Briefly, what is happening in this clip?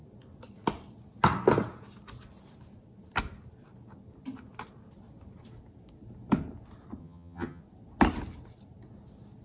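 Scattered clicks, taps and scrapes of a screwdriver and hands working the plastic housing of a Homelite Super 2 chainsaw as its top handle and ignition switch are taken off, with a faint steady hum behind.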